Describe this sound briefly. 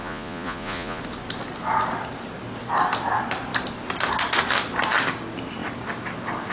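Metallic clicks and clinks of a wrench working the nut on a home-made threaded-rod piston pin puller, drawing a piston pin.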